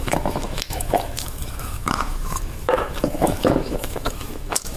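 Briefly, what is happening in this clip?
Close-miked biting and chewing of brittle slate pieces.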